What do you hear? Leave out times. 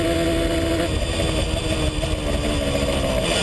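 1975 Yamaha RD350's two-stroke parallel-twin engine, heard from on the bike with wind rush. Its pitch falls as the bike slows down.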